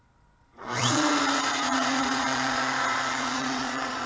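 Compact router serving as the spindle of an OpenBuilds LEAD 1010 CNC, switching on about a second in, spinning up quickly and then running at a steady high speed.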